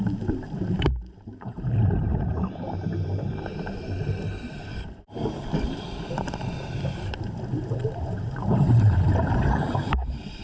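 Underwater bubbling and gurgling from a scuba diver's breathing, the exhaled air bubbling away. It drops out briefly about half a second in and again around four and a half seconds in.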